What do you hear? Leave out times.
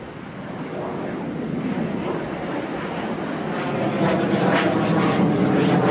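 Jet noise from Kawasaki T-4 jet trainers' twin turbofan engines as the aircraft fly past.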